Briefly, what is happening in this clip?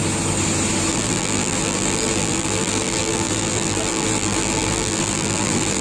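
Steady hum of a fan or appliance motor.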